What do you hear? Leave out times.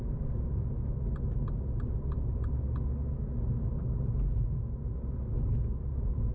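A Mini Cooper S's turbocharged four-cylinder engine, breathing through an aFe Stage-2 cold air intake, and its road noise heard from inside the cabin as a steady low rumble that swells and eases while driving in traffic.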